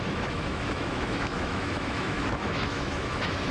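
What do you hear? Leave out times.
Outboard motor on an aluminium racing dinghy running hard at a steady pitch, heard from on board, with wind buffeting the microphone and water rushing past the hull.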